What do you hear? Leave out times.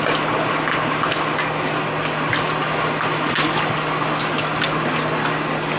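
Small waves lapping against the dock and ramp, giving scattered light, irregular clicks over a faint steady low hum.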